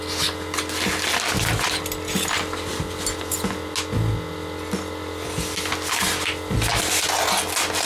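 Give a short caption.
Padded bubble mailer envelope rustling and crinkling as it is handled and turned over on a table, in two bouts, with a few soft thumps as it is set down. A steady faint hum runs underneath.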